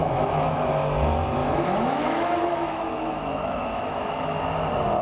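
Dodge Challenger Hellcat's supercharged V8 revving hard during a burnout, its pitch rising and then falling back about one and a half seconds in.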